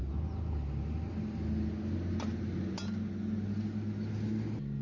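Steady low hum of an idling vehicle engine, with two sharp metal clinks about half a second apart, two seconds in, from a steel serving spoon against a steel plate.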